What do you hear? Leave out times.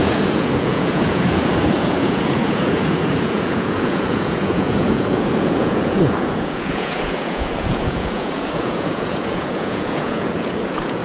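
Small waves washing and breaking over a rock shelf.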